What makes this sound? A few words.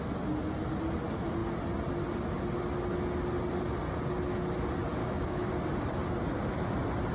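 train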